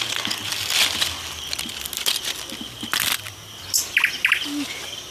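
Small birds chirping with a steady high pulsing trill in the background, and a few short sharp snaps and rustles from pointed gourds being picked off the vine, about one a second early on.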